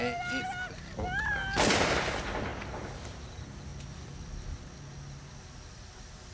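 A few short high-pitched sounds, then a single sudden loud bang about two seconds in that fades away over a couple of seconds.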